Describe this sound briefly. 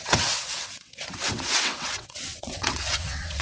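Hands rubbing, scooping and stirring dry gritty sand-cement powder and soil in a plastic tub: rough hissing scrapes in irregular strokes with short pauses between them.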